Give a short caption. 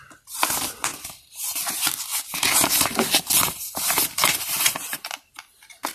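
Folded paper instruction leaflet being unfolded and handled.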